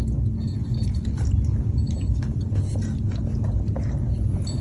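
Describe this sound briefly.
Lynx point Siamese kitten crunching dry kibble: faint, irregular crunches over a steady low hum.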